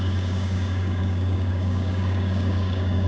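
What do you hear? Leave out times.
Dewulf RA 3060 self-propelled potato harvester at work.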